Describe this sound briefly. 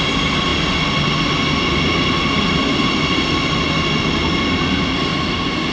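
Madrid Metro series 8000 electric train running through an underground station without stopping: a loud, steady rumble of the cars over the rails with a high, steady multi-tone whine above it.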